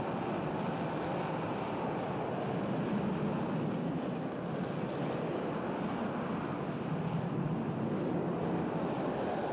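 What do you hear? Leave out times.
Twin jet engines of F-89 Scorpion fighters running at takeoff power as they roll down the runway: a steady jet noise with no clear change in pitch.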